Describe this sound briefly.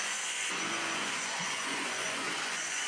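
Dyson DC59 cordless stick vacuum running steadily with a high motor whine as it is pushed over the floor.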